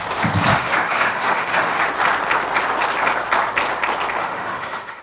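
Audience applauding, a steady patter of many hands clapping that fades away just before the end.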